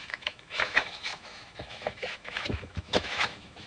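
Pages of a picture book being turned and handled: a run of soft paper rustles and light clicks.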